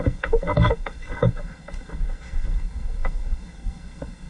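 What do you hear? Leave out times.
Footsteps crunching on a dirt path littered with dry leaves and twigs.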